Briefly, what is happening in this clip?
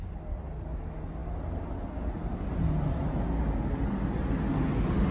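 A motor vehicle approaching on the road: engine hum and tyre noise growing steadily louder.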